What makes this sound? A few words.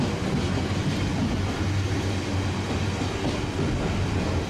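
train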